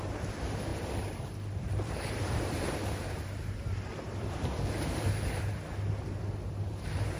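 Small sea waves breaking and washing up the beach, a hiss that swells and fades a few times. A steady low rumble of wind buffets the microphone underneath.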